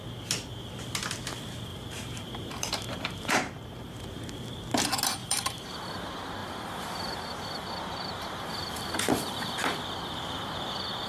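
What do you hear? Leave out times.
A scattering of sharp clicks and knocks with a metallic clink.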